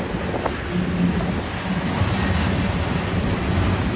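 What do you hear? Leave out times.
Double-stack container cars of a freight train rolling past, a steady low rumble of steel wheels on rail.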